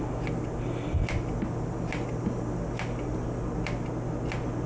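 Kitchen scissors snipping through raw lamb shank meat, each closing of the blades a sharp click, about five of them a little under a second apart, over a low steady hum.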